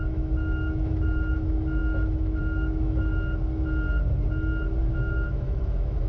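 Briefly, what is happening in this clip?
Log loader's diesel engine running steadily, its note dipping briefly a few times.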